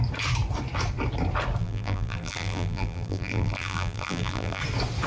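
Close-miked chewing of spicy noodles: soft, irregular wet mouth clicks.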